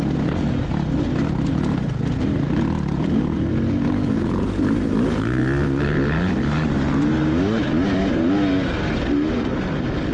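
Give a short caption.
Dirt bike engine ridden hard over rough rocky ground, revving up and dropping back again and again as the throttle is worked, with scattered knocks and rattles from the bike.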